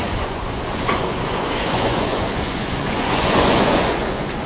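Small waves washing onto the shore, with wind buffeting the microphone; the wash swells about three and a half seconds in.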